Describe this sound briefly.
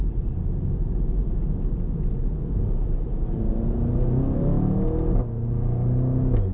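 2015 Audi TT's 2.0 TFSI turbocharged four-cylinder engine and road rumble heard from inside the cabin while driving.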